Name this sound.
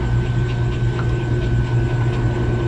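tweezers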